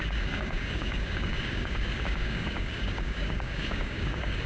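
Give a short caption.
Wind buffeting a GoPro's microphone on a horse being ridden across open sand, a steady low rumble and rush, with the horse's hoofbeats on the firm sand as many small knocks beneath it.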